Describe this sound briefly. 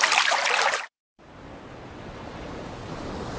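A short burst of crackling, crunching noise.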